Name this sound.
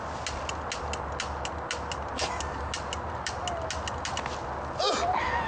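cap gun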